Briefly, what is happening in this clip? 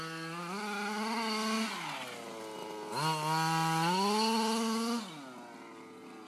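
An HPI Baja 5SC RC truck's small two-stroke gas engine revving up and down again and again as the truck is driven. It is loudest in three long pulls.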